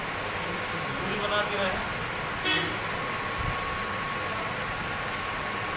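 Steady outdoor background noise of a gathering with faint voices, and a short toot about two and a half seconds in.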